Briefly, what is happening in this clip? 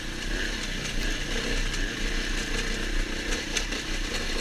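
Enduro dirt bike engine running steadily under way, with wind rumble on the helmet-camera microphone.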